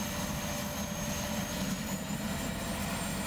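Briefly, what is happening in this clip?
Eurocopter EC130 helicopter running with its rotor turning on the ground: a steady turbine whine over rotor noise.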